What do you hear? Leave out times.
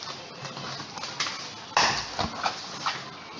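Cardboard shipping box being opened by hand.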